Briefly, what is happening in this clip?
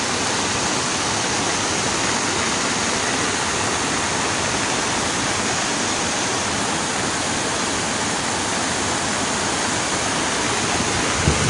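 Mountain river in spate, swollen by heavy rain, its fast white water rushing steadily.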